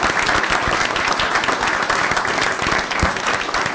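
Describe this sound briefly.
A large audience applauding, many hands clapping at once in a dense, steady patter.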